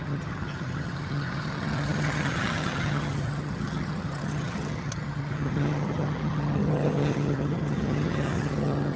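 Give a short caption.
Road traffic.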